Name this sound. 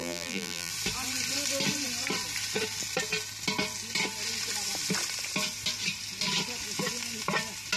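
frying onions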